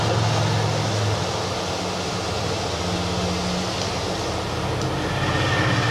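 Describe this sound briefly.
Steady hiss with a faint low hum from a pan of curry gravy simmering on an induction cooktop.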